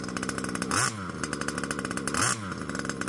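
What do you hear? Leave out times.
An HSP 1/5-scale RC truck's two-stroke petrol engine, fitted with a Dominator aftermarket exhaust, is idling.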